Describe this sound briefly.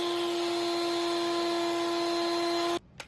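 DeWalt 20V cordless drill boring dowel holes through a doweling jig into a panel edge. It runs in several spells.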